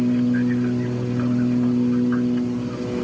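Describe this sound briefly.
The twin turbocharged six-cylinder piston engines and propellers of a Cessna 340, heard from inside the cabin at climb power after takeoff: a steady, loud drone with a slow rise and fall in loudness.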